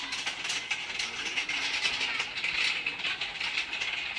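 A row of metal Tibetan prayer wheels rattling and clattering on their spindles as a hand spins them one after another, a dense, uneven run of clicks and knocks.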